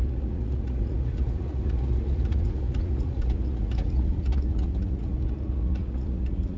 Unnamed Road, Vința, Romania - driving 4wheel jeep up
in the jeep going back to Rosia Montana
29 September 2017, 13:32